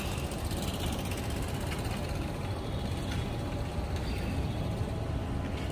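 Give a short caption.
Steady outdoor background noise with a low rumble and a faint steady hum, with a few faint clicks.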